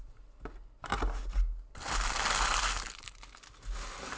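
Trading cards being handled with a few light clicks, then about two seconds in a crinkling rustle lasting about a second as a card pack wrapper is crumpled.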